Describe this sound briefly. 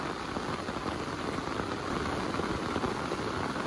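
Heavy rain falling steadily, a dense even patter of drops on the ground and surrounding surfaces with no break or change.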